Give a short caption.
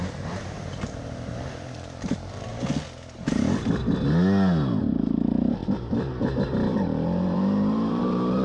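Enduro motorcycle engine revving up and down with the throttle as it rides a rough forest trail.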